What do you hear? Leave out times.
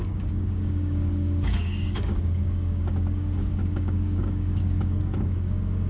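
A JCB 3-tonne mini excavator's diesel engine running steadily under digging load, heard from inside the cab. Several sharp knocks are heard as the bucket works the soil and stones in the trench.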